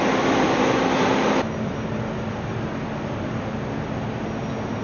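Steady engine drone of heavy trucks idling, with a low hum; it drops abruptly to a quieter, duller rumble about one and a half seconds in, at an edit.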